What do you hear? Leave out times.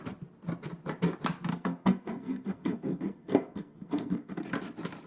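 Scissors cutting through a plastic milk jug: a long run of quick, irregular snips and crunches as the blades close through the stiff plastic, with the jug's walls rustling as it is turned in the hands.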